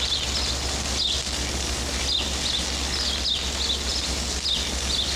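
Thick prime-rib steak sizzling in butter in a smoking-hot cast-iron skillet as it is blackened: a steady hiss with scattered little crackles and pops of spitting fat, the juices and butter browning into a crust.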